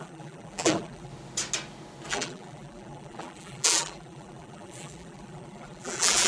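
Metal transmission parts knocking and clicking as they are handled and set down on a steel bench, several separate knocks, then near the end a louder half-second burst from a compressed-air tool on a coiled air hose.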